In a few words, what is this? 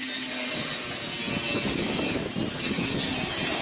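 mechanical noise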